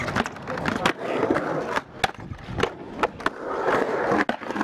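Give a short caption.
Skateboard wheels rolling on concrete, with trucks grinding along a metal rail and coping and sharp clacks as the board pops and lands. The sound breaks off abruptly a few times between takes.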